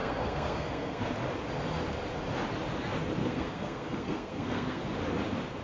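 Inside a Hawker Siddeley H5 subway car running on the track: a steady rumble of wheels and running gear, with a faint high wheel squeal in the first couple of seconds.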